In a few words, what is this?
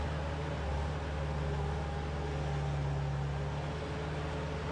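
skid-steer loader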